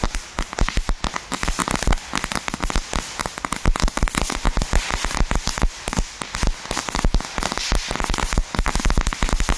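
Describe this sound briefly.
Two Jorge JC08 crackling fountains burning on the ground, giving off a dense, continuous crackle of rapid small pops.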